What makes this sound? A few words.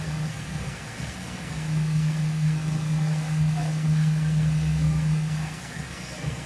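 electric motor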